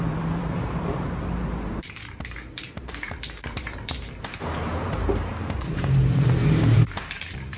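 Paper handled against a poster board: rustling and sharp crackling clicks as sheets and crumpled magazine paper are pressed and moved over the painted surface. A low steady drone runs underneath, dropping out for a couple of seconds and stopping abruptly near the end.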